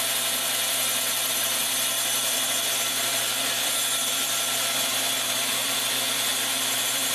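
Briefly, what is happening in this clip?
A knockoff rotary tool, rigged as a lathe tool post grinder, runs with a steady whine. Its cutoff wheel is grinding slowly into a hardened steel pin that turns in the lathe.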